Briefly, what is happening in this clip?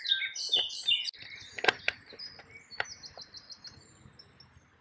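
Small songbirds singing: a mix of high chirps and quick, rapid trills.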